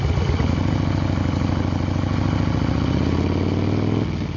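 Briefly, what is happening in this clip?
Motorcycle engine on the move, accelerating through the gears.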